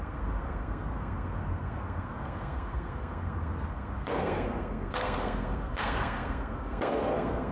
Hand clapping in the tunnel, Nádraží Braník, Praha-Praha, Czechia - Hand clapping in the tunnel
Here there is a long concrete tunnel under the road and tram tracks. There are some nice echoes and clapping your hands while walking though is a way to hear them. Trams sound through the tunnel structure as they pass overhead.